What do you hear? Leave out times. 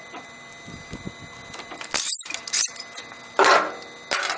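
Metal hand tools clinking and knocking against a cast-iron Chevy 283 small-block, with a few heavier clanks.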